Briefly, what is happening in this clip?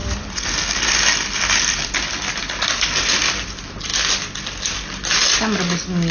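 Food packaging rustling and crinkling in irregular bursts as it is handled, with a few brief voice fragments.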